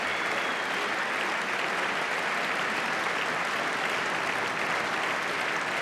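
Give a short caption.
A large audience applauding steadily.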